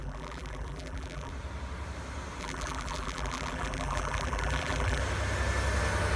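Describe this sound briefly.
DE10 diesel-hydraulic locomotive hauling a train of rail cars past.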